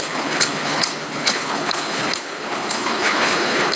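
Sticker labeling machine running, with sharp metallic ticks about twice a second over a steady mechanical hiss. A low hum fades out partway through.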